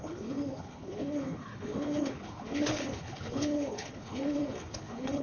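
Domestic pigeon cooing in an even series of low coos, each rising and falling in pitch, a little more than one a second. A brief sharp click sounds near the middle and another near the end.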